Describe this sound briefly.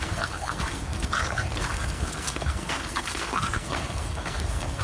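Footsteps of a walker and a small dog on a path strewn with dry fallen leaves: irregular soft crunches and scuffs.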